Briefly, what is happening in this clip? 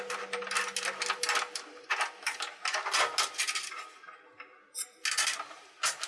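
A hand tool clicking rapidly against metal in several bursts with short pauses between, as the screws holding a scroll vacuum pump's cowling are driven in and tightened.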